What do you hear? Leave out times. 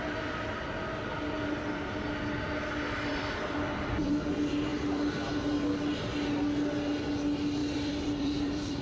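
Jet engines of a Boeing 747 freighter taxiing at idle thrust: a loud, steady engine noise with a constant hum.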